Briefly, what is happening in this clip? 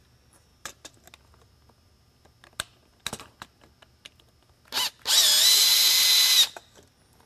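Cordless drill/driver backing out the screws that hold a rotating beacon's reflector.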